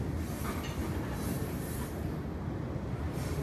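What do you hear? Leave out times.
Freight train cars rolling past on steel wheels: a steady rumble from the wheels on the rails, with a few brief high-pitched hissing swells.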